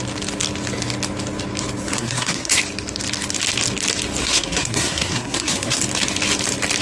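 Product packaging being opened by hand, crinkling and crackling irregularly as it is handled, over a faint steady low hum.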